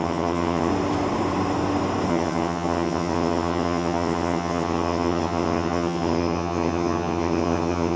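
Steady cabin noise inside a Boeing 747-400 taxiing: an even rush of engines at low taxi power and cabin air, with a steady low hum under it.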